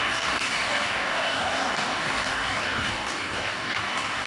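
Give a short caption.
Crowd noise echoing in a large hall.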